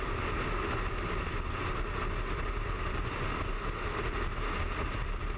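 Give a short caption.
Triumph Speed Triple's three-cylinder engine running at a steady cruise under rushing wind and road noise, picked up by a camera mounted on the bike.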